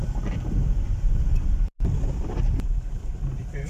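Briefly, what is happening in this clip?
Steady low rumble of a moving car heard from inside the cabin, engine and tyres on a wet road.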